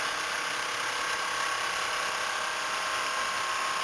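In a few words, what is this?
quilting machine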